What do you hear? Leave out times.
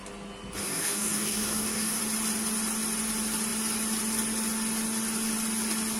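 Electric coffee grinder motor running with a steady whine and hiss.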